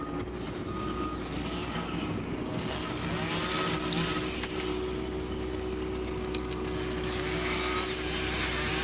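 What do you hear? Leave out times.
Case skid steer's diesel engine running steadily under work, heard from inside the cab.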